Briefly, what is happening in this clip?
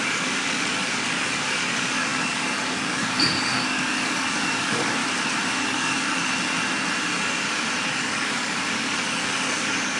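Countertop food processor running steadily at full speed, chopping and grinding a mixture of pecans, oats and sticky dates for energy bars.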